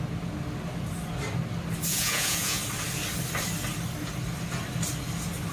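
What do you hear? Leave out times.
Duck pieces deep-frying in a wok of hot oil over a high-flame gas burner: steady burner roar under bubbling sizzle.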